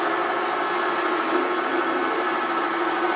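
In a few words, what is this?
wood lathe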